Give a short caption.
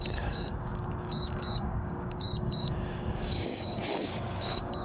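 DJI Mavic Mini remote controller sounding its alert.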